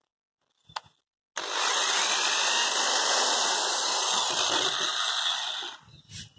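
Electric drill motor running steadily for about four seconds, after a short click about half a second in. A few soft knocks follow as it stops near the end.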